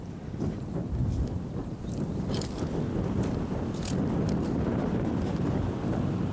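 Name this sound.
wind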